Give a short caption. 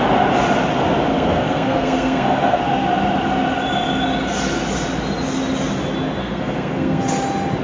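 Bombardier T1 subway train running along an underground station platform, wheel and traction-motor noise with steady whining tones, growing slightly louder.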